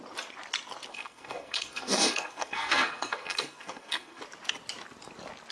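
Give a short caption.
People eating noodles at a table: chewing and biting, with frequent small clicks of utensils against bowls and dishes.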